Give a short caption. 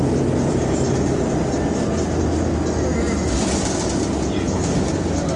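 Cabin sound of a 2002 New Flyer D40LF diesel transit bus under way: the Detroit Diesel Series 50 engine and Allison B400R automatic transmission drone steadily, the pitch stepping up and down as the bus speeds up and slows.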